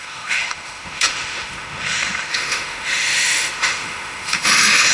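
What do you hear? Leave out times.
Short bursts of rubbing and scraping.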